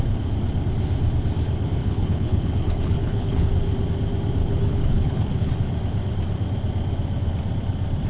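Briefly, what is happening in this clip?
VDL Citea LLE 120 city bus heard from inside the passenger cabin while running: a steady low engine and road rumble with a faint whine that drifts in pitch, and light interior rattles.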